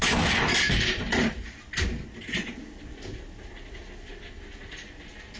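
Gunpowder from a shotgun shell flaring up suddenly with a loud hissing rush lasting about a second and a half, followed by a couple of sharp pops.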